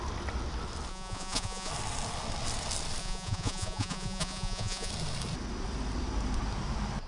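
Eel in chili-garlic sauce roasting in bamboo, sizzling and bubbling with sharp crackles. It drops away abruptly about seven seconds in.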